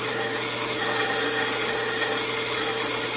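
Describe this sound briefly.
A 4x6 metal-cutting bandsaw running steadily with a constant motor hum while its blade cuts through aluminum plate. The cutting noise rises and falls in long stretches as the plate is fed into the blade and turned along the layout lines.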